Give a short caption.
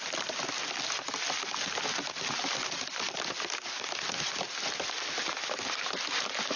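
Heavy rain falling steadily, a dense hiss full of sharp, close raindrop taps.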